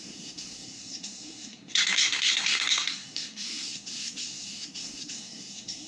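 Aerosol spray-paint can hissing as paint is sprayed onto metal: one strong burst of about a second, about two seconds in, then lighter, shorter sprays.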